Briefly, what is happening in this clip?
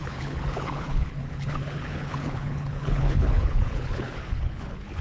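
Wind buffeting the microphone over small waves lapping at a shallow beach.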